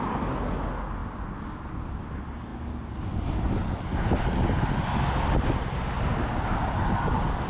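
Road traffic: cars passing on the road alongside, a steady noise of tyres and engines that swells louder in the second half as vehicles go by.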